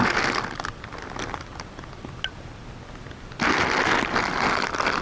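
Zip-top plastic bags of loose action figures crinkling as a hand rummages through them. The rustling comes in two spells, at the start and again from about three and a half seconds in, with a quieter stretch between.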